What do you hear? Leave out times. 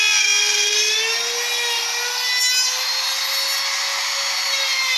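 Hand-held router running at full speed while cutting dovetails through a dovetail jig's comb template, a high steady whine that wavers and dips in pitch.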